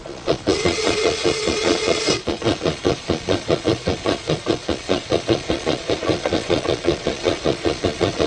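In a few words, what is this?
model steam locomotive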